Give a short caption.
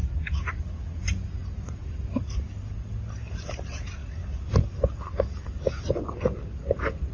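A group of macaques and their babies handling and grooming one another.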